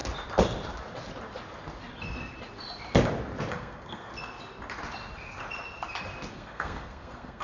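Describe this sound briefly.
Table tennis rally: the ball clicking off the paddles and bouncing with short, high pings on the table in quick, irregular exchanges.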